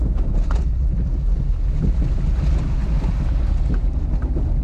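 A Fiat Uno driving on a dirt road: a loud, steady low rumble of engine and tyres on gravel, with wind buffeting the microphone and a few short knocks and rattles.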